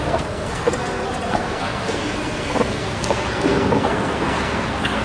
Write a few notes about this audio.
*Listen with headphones for best acoustic results. A short acoustic documentation of tones of spaces at Hauptbahnhof Weimar (Main Station of Weimar), First 35 seconds: ambience outside, 36 to 2:25: ambience inside hall, 2:26 to end: ambience of platform 3. Recording and monitoring gear: Zoom F4 Field Recorder, LOM MikroUsi Pro, Beyerdynamic DT 770 PRO/ DT 1990 PRO.